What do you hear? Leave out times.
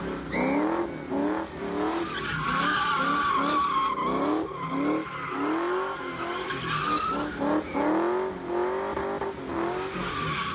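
Car doing donuts.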